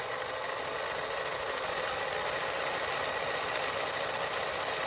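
A steady, rapid mechanical rattle with a faint whirring hum, as of a machine running at an even speed.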